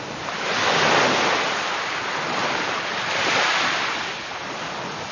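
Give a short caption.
Sea waves breaking and washing ashore.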